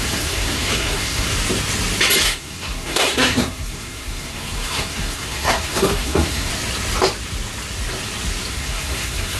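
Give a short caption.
Food sizzling steadily in hot oil.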